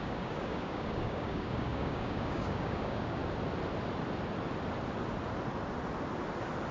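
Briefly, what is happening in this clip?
Waves breaking in shallow surf, a steady wash of noise, with wind buffeting the microphone.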